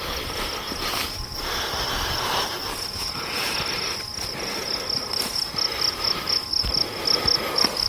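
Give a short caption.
A grassland insect calling steadily at a high pitch.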